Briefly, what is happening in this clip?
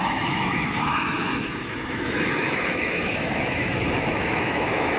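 Armadillo Aerospace rocket engine firing in flight, a loud steady rushing noise whose tone slowly sweeps and phases.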